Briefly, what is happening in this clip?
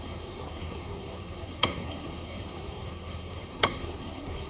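A 1940s Synchronome master clock ticking.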